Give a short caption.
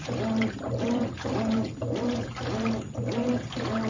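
Consul 13 kg top-load washing machine agitating a full load of clothes in water.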